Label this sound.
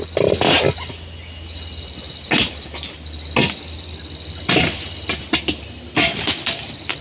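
harvesting tool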